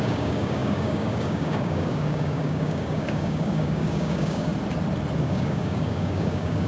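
Passenger ferry under way: a steady, loud low drone from the ship's engines.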